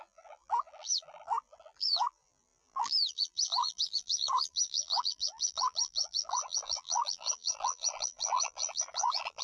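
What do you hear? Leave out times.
White-breasted waterhen chicks calling for their parent.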